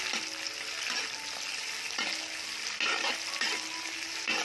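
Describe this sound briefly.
Stir-frying in a metal wok: oil sizzling steadily under garlic, shallots, chili and shrimp, while a metal spatula clanks and scrapes against the wok many times.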